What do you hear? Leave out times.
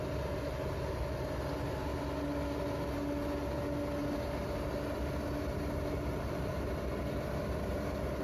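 Liebherr PR 746 crawler dozer's diesel engine running under load as the blade pushes soil, with a steady whine over the engine. It gets louder as the machine comes closer.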